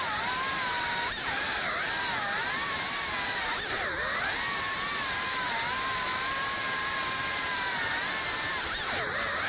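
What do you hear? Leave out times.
Brushless motors and props of a Geprc CineLog cinewhoop FPV drone whining in flight, the pitch gliding up and down with the throttle.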